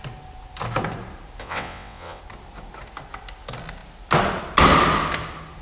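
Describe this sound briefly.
Plastic mirror housing of a BMW R1100RT/R1150RT fairing being fitted by hand: light plastic clicks and taps.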